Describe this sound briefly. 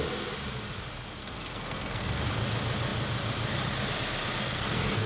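A turbocharged Subaru BRZ's flat-four engine runs just after a turbo kit install, its speed rising and falling gently a few times under light revs. It is being run up to temperature to burp air out of the cooling system.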